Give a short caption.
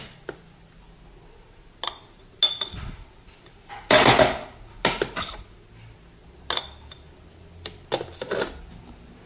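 Metal spoon knocking and scraping against a glass jar and a food processor bowl while minced garlic is spooned into the jar: scattered short clinks, some with a brief glassy ring.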